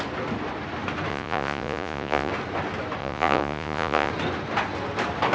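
Scattered light clicks and taps from a CRT TV's main circuit board and its wires being handled and moved, over a steady background noise.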